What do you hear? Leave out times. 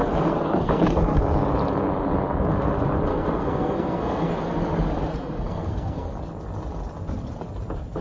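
E-bike riding along a concrete path.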